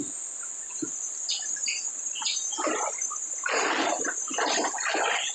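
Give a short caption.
Irregular splashing and sloshing of river water as people wade and haul up a gill net, over a steady high-pitched insect drone.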